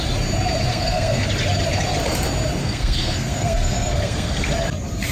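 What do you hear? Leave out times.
Doves cooing faintly, a soft wavering coo repeated over and over, over a low steady outdoor background hiss.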